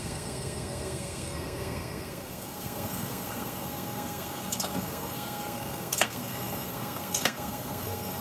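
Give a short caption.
Several sharp metal clanks, spaced unevenly, as a long steel bar levers the geared locking ring on the door of a Bandag retread curing chamber. A steady machine hum and hiss runs underneath.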